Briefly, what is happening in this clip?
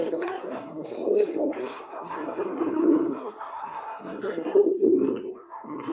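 Domestic pigeons cooing over and over, several birds overlapping in low rolling coos.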